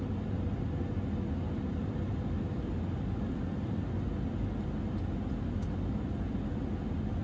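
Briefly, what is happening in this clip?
Airbus A320-200's jet engines and rushing airflow heard from inside the passenger cabin on descent: a steady, unbroken low rumble with a faint steady hum above it.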